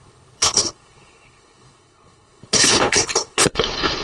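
Sharp knocks and clatters: a brief cluster about half a second in, then a louder run of several knocks about three seconds in. After that comes a steady hiss of background noise.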